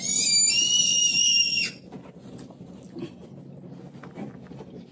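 A shrill, high-pitched whistle lasting about two seconds and stopping abruptly, followed by faint room noise with a few small clicks.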